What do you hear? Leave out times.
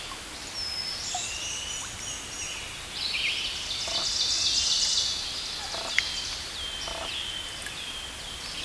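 Wild birds singing: many overlapping chirps, whistles and fast trills.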